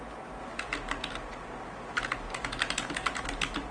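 Typing on a computer keyboard, faint: a few keystrokes about a second in, then a quick run of keystrokes from about halfway.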